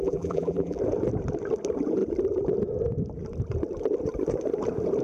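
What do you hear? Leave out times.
Steady, muffled underwater noise recorded with the camera submerged, with many scattered short clicks.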